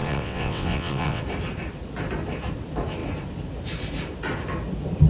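Pastel pencil scratching faintly on Pastelmat paper in a series of short strokes, laying in fur hairs. A soft low thump about five seconds in.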